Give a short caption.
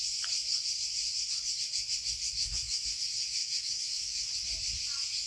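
A chorus of cicadas buzzing steadily, a high, rapidly pulsing drone.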